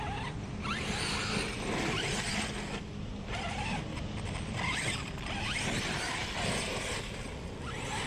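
Losi DBXL 1/5-scale RC buggy running, its brushless motor whining in short rising sweeps again and again as the throttle is worked, over a constant rattle of drivetrain and tyres on the ground.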